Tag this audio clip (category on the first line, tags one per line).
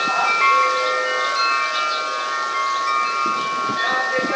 Soundscapes > Urban
america
asuncion
birds
chime
field
guarani
neighborhood
paraguay
recording
south